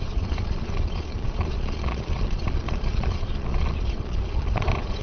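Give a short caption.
Steady low rumble of wind on the microphone and bicycle tyres rolling over a paved path while riding, with a few faint clicks and rattles.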